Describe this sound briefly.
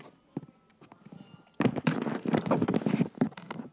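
Handling noise.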